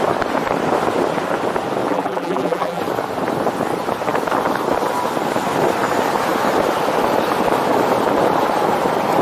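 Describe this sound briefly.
Steady wind rush over the microphone of a camera riding along on a road bicycle at speed.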